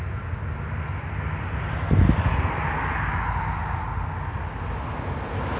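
Steady low engine rumble of heavy machinery working nearby, with one thump about two seconds in and a rush of noise building near the end.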